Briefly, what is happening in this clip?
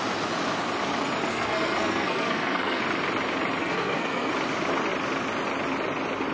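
Diesel buses passing close on a wet street: engine sound mixed with the hiss of tyres on wet tarmac, swelling several times as each bus goes by.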